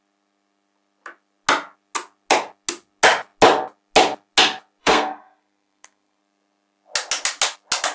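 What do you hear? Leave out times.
Small magnetic balls clicking together as hands snap sheets and blocks of them onto a build. The clicks come in scattered bursts.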